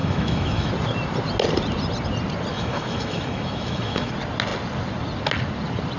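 Baseball infield practice: a bat striking ground balls and the ball smacking into leather gloves. There is one loud crack about one and a half seconds in, then two more sharp knocks close together about three seconds later.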